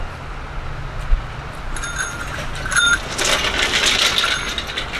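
A bicycle bell rings twice, about two and three seconds in, then the bicycle rattles past on a gravel dirt track.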